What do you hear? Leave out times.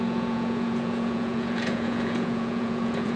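TIG welding on steel.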